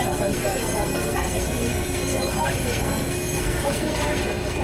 Fengyuan, Taichung - On the train